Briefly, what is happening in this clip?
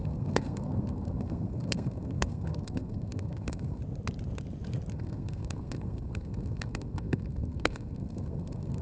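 Fireplace fire crackling: a steady low rush with irregular sharp pops and snaps, a handful of them louder than the rest.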